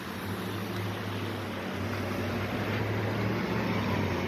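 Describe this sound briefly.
Nova Bus city bus passing close and pulling away on a wet street.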